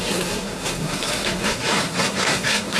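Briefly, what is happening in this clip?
Bread knife sawing back and forth through a freshly baked braided sweet bread with a browned, almond-flaked crust, in a run of short rasping strokes.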